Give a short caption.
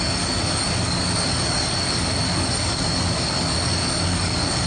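AVIC AG600 amphibious aircraft's four turboprop engines running as it taxis.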